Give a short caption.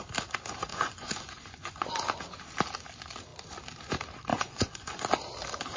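Plastic and foam packing wrap crinkling and crackling as it is unwrapped by hand from a weightlifting belt's metal lever buckle.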